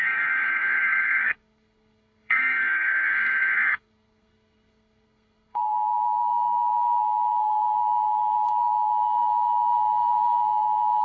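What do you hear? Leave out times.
Telephone line tones.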